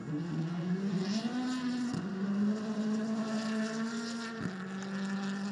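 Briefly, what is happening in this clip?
Rally car engine at full throttle.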